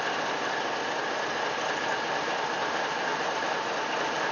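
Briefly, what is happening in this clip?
Large turbocharged ABC V12 stationary engine running steadily on its factory test bench: an even, unbroken engine drone with a steady high-pitched whine over it.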